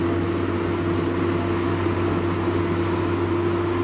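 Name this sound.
truck engine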